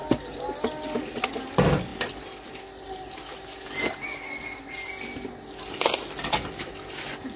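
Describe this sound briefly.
Scattered sharp knocks and clicks from handwork.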